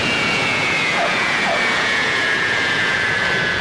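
Jet airliner's engines at full power on takeoff: a loud, steady roar with a high whine that slowly falls in pitch.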